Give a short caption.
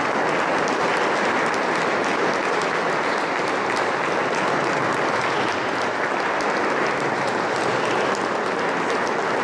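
A concert audience applauding: dense, steady clapping that holds at an even level throughout.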